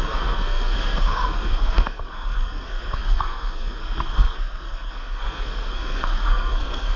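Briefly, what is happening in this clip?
Foamy surf and whitewater rushing and splashing around a surfboard close to the microphone, with wind buffeting the mic as a steady low rumble.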